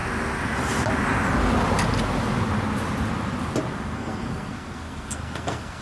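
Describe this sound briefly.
Scattered sharp clicks and taps of hands and a screwdriver working at a screw terminal block on an air conditioner's sheet-metal blower housing.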